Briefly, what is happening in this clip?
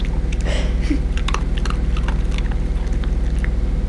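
Pinscher-mix dog chewing and crunching dry dog food while lying down.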